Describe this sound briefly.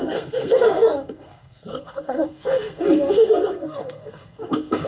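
A man and a young boy laughing in repeated bursts.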